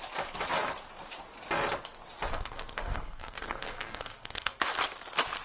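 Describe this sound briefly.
Plastic bag of chocolate chips crinkling and rustling as it is handled.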